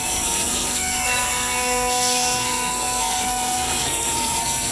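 Pade Velox 5-axis CNC machining centre running, its spindle cutter milling wood: a steady hiss with several steady whining tones that come and go.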